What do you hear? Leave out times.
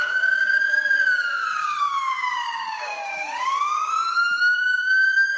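Emergency vehicle siren on a slow wail.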